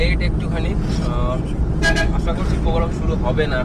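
A car's engine and road noise heard from inside the cabin, a steady low rumble, with people talking over it.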